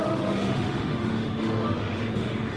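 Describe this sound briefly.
An air rower's fan whirring, winding down and fading out as the rowing stops, with a man's exhausted breathing and grunts after a hard max-calorie row.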